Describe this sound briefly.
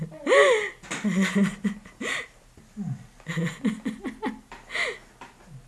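A man making wordless comic vocal noises.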